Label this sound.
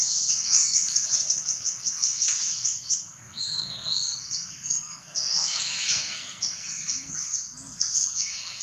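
bird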